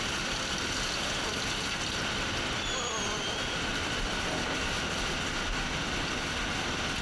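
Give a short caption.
Steady hiss of water spraying from a hand-held grooming-tub sprayer onto a small dog's coat, with a couple of faint falling whines from the dog.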